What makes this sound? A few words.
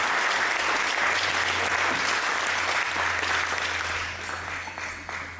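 applause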